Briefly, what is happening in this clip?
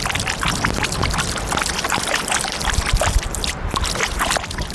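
Kayak paddle strokes on flat water: water dripping and trickling off the paddle blades, with many small, irregular splashes.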